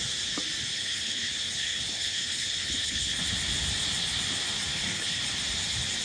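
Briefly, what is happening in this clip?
Steady chorus of tropical insects, a dense high-pitched buzz in several layers that holds throughout.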